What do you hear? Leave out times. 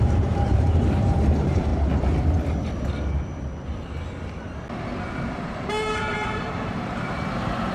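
Tram and road traffic: low-floor electric trams rumbling along their tracks.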